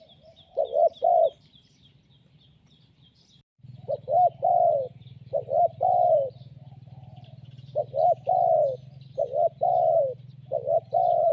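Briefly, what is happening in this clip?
Spotted dove (tekukur) cooing over and over.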